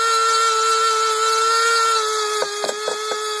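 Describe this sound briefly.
Handheld rotary tool with a small sanding bit running at speed and grinding down the part of the airsoft gun's lower receiver where the rail mounts. It gives a steady high whine that sags and recovers in pitch as the bit is pressed into the work.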